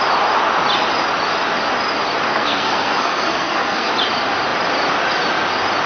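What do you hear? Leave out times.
Toronto subway train (TTC T1 cars) running toward the listener on open track: a steady rumble of wheels on rail.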